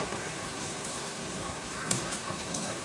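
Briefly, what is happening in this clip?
Steady machine noise with a constant high whine.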